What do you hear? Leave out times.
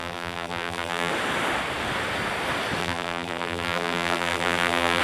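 Rushing sea water and wind.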